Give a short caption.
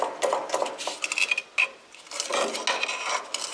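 Steel pry bar levering and clinking against the cast-iron exhaust manifold flange of a 1957 Ford 800 tractor, prying at a seized flange to work it loose. It makes a run of irregular metallic clinks and scrapes.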